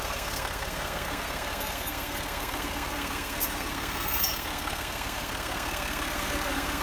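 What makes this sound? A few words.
tractor engine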